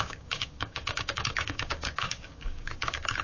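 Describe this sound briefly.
Steady typing on an X-Bows Knight ergonomic mechanical keyboard with Gateron Optical Silent Silver switches, set on a bare desk: a quick run of key clicks with a few brief pauses.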